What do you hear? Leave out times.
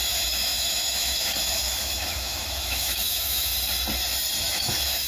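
Narrow-gauge steam locomotive, a 1953 Bagnall, drifting slowly closer with steam hissing.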